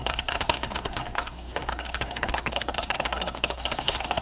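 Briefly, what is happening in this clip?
Wire whisk beating quickly against a stainless steel mixing bowl: rapid, even clicking.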